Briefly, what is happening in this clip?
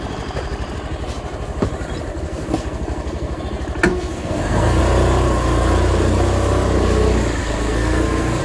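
TVS Scooty Pep+ scooter's small single-cylinder engine idling with an even pulse, with two short clicks.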